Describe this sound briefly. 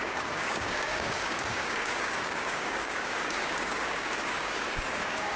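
An audience applauding, a steady dense clatter of many hands clapping.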